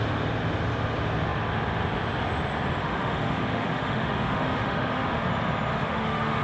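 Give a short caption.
John Deere 9330 articulated four-wheel-drive tractor, six-cylinder diesel, running steadily under heavy load while pulling a seven-shank subsoiler deep through the ground.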